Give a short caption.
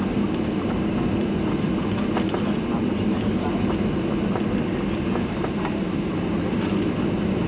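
Cabin noise inside a Boeing 737-800 taxiing: its CFM56 engines at low taxi thrust make a loud, steady hum with a low drone, heard through the fuselage.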